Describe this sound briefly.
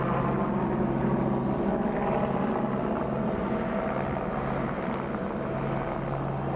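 Helicopter overhead: a steady droning hum of its engine and rotor that swells and eases a little.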